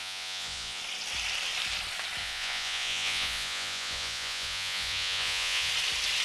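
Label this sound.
frying meat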